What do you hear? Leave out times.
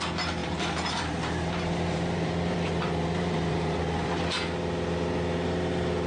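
Komatsu PC45MR mini excavator's diesel engine running steadily while it digs.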